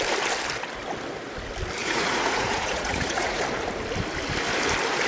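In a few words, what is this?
ocean waves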